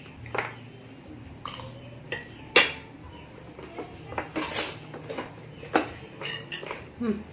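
A metal spoon and fingers working rice on ceramic plates during a meal: irregular sharp clinks and scrapes of spoon on plate, the loudest about two and a half seconds in.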